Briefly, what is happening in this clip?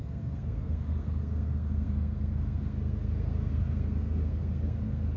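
Lorry's diesel engine running steadily at motorway speed, heard inside the cab over tyre and road noise.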